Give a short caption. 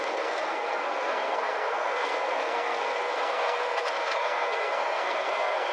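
Miniature ride-on garden railway train running along its narrow-gauge track: steady rolling rattle of small wheels on the rails with a steady whine from the drive.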